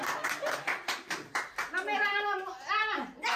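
Hands clapping in a quick, steady rhythm of about six claps a second. The clapping breaks off midway and starts again near the end.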